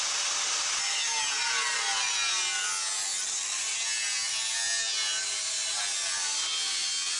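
Angle grinder with a cutting disc slicing through a rusty steel motorcycle rear fender: a steady, loud cutting whine whose pitch wavers up and down as the disc bites into the metal.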